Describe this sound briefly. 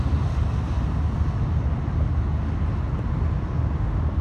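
Steady outdoor city ambience: a continuous low rumble of road traffic.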